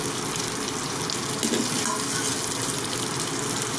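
Andouille sausage slices sizzling in oil in an Instant Pot's stainless steel inner pot on sauté, while a metal slotted spoon scrapes and scoops them out. A couple of sharp clinks of the spoon against the pot come about one and a half seconds in.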